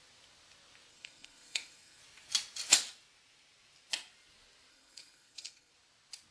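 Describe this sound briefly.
Handling noise of PEX plumbing work: scattered clicks and taps of plastic tubing and a fitting being handled, with a few louder short scraping rustles.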